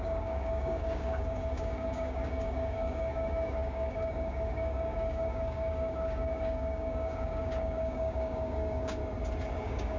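Cab of a DB Cargo class 185 three-phase electric locomotive hauling a freight train: a steady electrical whine over the low rumble of the running gear on the track, with a few sharp clicks.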